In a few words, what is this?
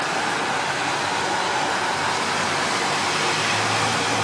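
traffic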